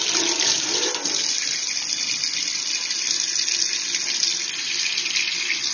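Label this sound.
water tap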